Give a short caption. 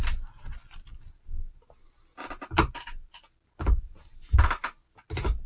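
Rigid plastic toploaders holding trading cards clicking and knocking against each other as gloved hands flip through a stack, an irregular series of short clicks and taps.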